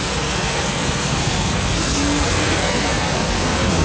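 Steady rain falling on banana plants and trees, with one short low call from a banded bullfrog about two seconds in.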